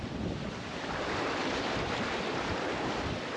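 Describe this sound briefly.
Sea water rushing and splashing along the hull of a sailboat under way, with wind buffeting the microphone.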